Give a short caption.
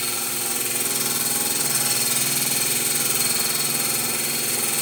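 A small wet saw's diamond blade cuts through a fossilized shark coprolite.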